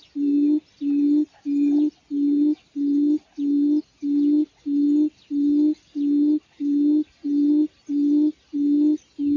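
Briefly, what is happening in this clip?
A recorded quail call played through a speaker.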